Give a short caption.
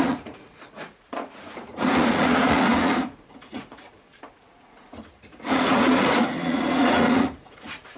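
Wooden engine mount with a small engine on it, dragged and turned on a workbench.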